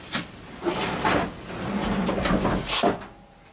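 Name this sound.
kitchen tap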